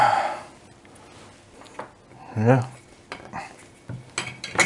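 Hard parts of a small air-horn compressor and its metal horn trumpet clinking and knocking as they are handled and fitted together, with a brief scrape at the start and several sharp clicks near the end.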